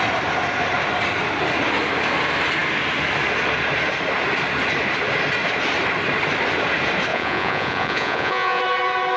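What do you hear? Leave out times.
A diesel locomotive's multi-tone horn sounds loudly, with two short breaks.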